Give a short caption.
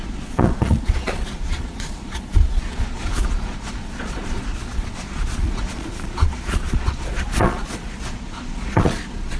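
Rice-flour dough being kneaded and rolled by hand on a bamboo cutting board: irregular dull thumps as it is pressed against the wood, with soft rubbing in between.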